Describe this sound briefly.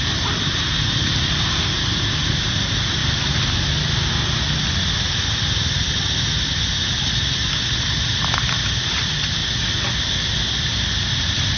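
Steady drone of insects under a low rumble.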